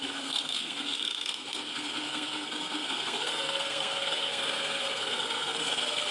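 A small electric motor spinning a 3D-printed plastic differential, drive shafts and CV joints, a steady mechanical whirr with a hum that steps up in pitch about three seconds in. A few sharp clicks of the plastic parts come in the first two seconds and again near the end.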